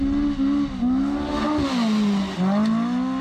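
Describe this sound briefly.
Two-stroke engine of a snow-tracked Can-Am Maverick X3 side-by-side running at high revs.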